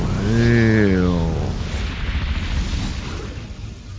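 A dragon's roar from a TV soundtrack: one long pitched call that rises and then falls away about one and a half seconds in, over the low rumble of a fire blast that slowly fades.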